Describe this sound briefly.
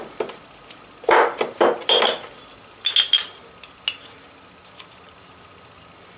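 Metal parts clinking and tapping as a piston and its steel wrist pin are handled on a workbench.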